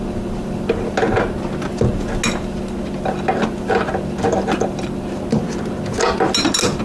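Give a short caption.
Crescent wrench tightening the threaded EGR tube fitting on the valve, giving irregular metallic clicks and clinks as the wrench is reset and turned.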